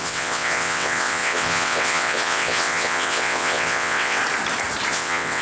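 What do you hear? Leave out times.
Audience applauding: many people clapping together.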